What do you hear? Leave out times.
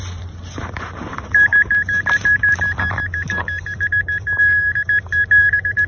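Handheld metal-detector pinpointer beeping in the soil: a single high tone in short beeps that quicken into rapid pulses.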